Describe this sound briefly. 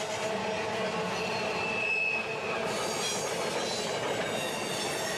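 Freight train covered hopper cars rolling past on a curve: a continuous loud rush of steel wheels on rail, with steady high-pitched wheel squeal from the flanges rubbing through the curve.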